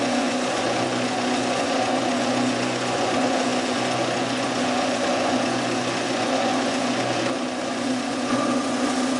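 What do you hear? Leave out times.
Battering and breading machine for skewered food running.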